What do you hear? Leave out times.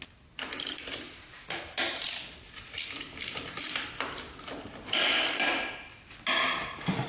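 A hand power tool running in many short bursts.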